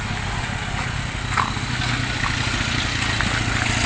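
A small petrol engine running steadily at an even, unchanging pitch, with a few faint light clicks.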